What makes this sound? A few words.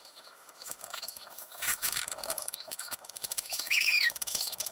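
filler spreader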